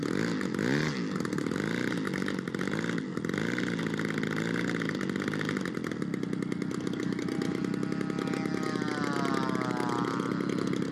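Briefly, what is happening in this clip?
The large RC biplane's GP-123 gas engine running steadily on the ground at a low setting.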